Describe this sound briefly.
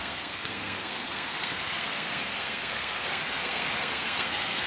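Steady typhoon rain heard from inside a room, an even hiss.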